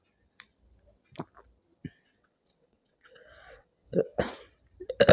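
A woman's quiet sips and swallows of carbonated soda, then a quick run of burps in the last second and a half, the loudest one last.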